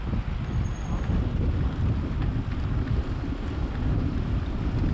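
Wind rumbling and buffeting against the microphone on a moving vehicle, a low, uneven gusting noise.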